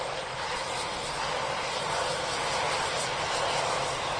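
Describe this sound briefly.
Eurofighter Typhoon's twin EJ200 turbofan jet engines running steadily: a loud rushing noise with a thin high whine held throughout.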